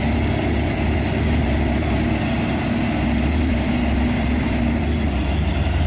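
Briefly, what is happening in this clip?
Heavy truck's diesel engine running steadily at low revs as the truck crawls slowly through deep mud.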